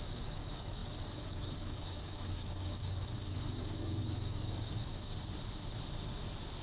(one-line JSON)
{"title": "City Greenway", "date": "2010-07-18 11:40:00", "description": "11:40am local time on a pedestrian and bicycle greenway inside the city limits, wld, world listening day", "latitude": "35.84", "longitude": "-78.69", "altitude": "69", "timezone": "America/New_York"}